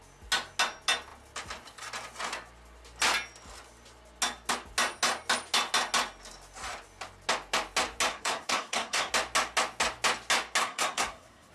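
Hammer striking steel at the end of an ice-auger shaft. A few separate blows come first, then a fast, even run of about four strikes a second near the end.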